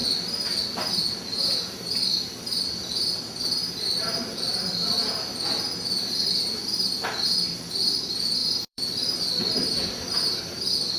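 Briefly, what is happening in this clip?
Crickets chirping in a steady, pulsing chorus, with a few faint knocks now and then.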